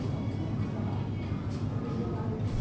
berlin, hermannplatz: warenhaus, milchprodukte - the city, the country & me: dairy products department at karstadt department store
the city, the country & me: june 2, 2008